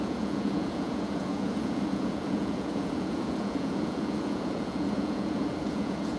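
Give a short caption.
Thameslink Class 700 electric multiple unit standing at the platform, its onboard equipment humming steadily.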